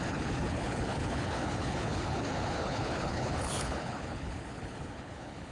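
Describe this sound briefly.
Steady rush of water pouring down the concrete spillway of a large dam.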